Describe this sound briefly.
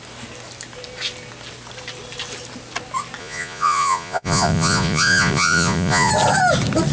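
Border collie puppies at play.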